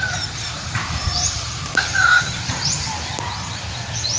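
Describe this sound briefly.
Outdoor rural soundscape of small birds chirping rapidly and domestic fowl calling, over a low steady background, with occasional sharp clicks.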